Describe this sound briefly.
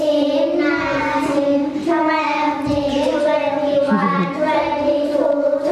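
A group of young children singing together in unison, holding long steady notes with short breaks between words.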